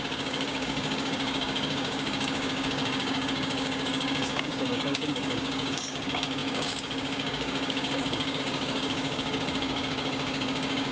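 Diesel injection pump test bench running with a steady mechanical hum and hiss, supplying high-pressure test oil to a Bosch inline injection pump. A few short clicks of metal parts being handled sound over it.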